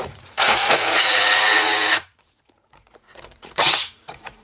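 Jigsaw cutting into a thin plywood panel. It runs steadily for about a second and a half, then stops abruptly, with one short burst just before four seconds in.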